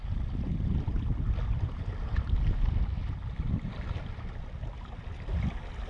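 Wind rumbling on the microphone, a steady low buffeting, over gentle lapping of calm sea water.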